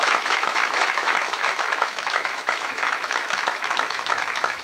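Audience applauding: many hands clapping at once in a dense, steady patter that begins to thin out at the very end.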